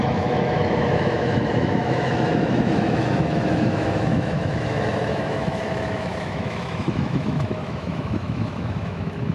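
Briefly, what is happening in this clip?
Nanchang CJ-6 (PT-6) trainer's nine-cylinder radial engine on landing approach.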